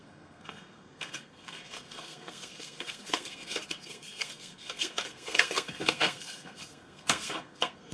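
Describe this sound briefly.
Cardstock being folded by hand and its creases burnished with a bone folder on a cutting mat: irregular paper rustles and scrapes with sharp light taps, in clusters with quieter gaps between.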